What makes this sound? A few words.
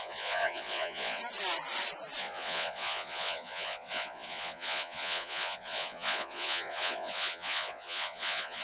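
crosscut saw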